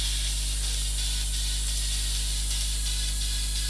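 A steady low electrical hum with an even hiss over it, unchanging throughout, with no clicks or other events.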